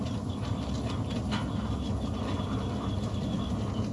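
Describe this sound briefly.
Centurion D5 Evo Smart sliding gate motor driving the gate along its rail.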